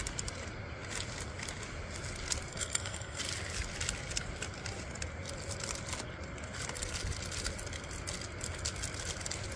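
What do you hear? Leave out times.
Paper and plastic packets of puja offerings rustling and crinkling as they are handled and laid out on stony ground.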